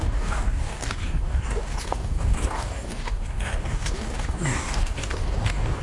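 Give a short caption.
Strong wind buffeting the microphone as a steady low rumble, over choppy lake water slapping against a kayak's hull and the splashes of paddle strokes.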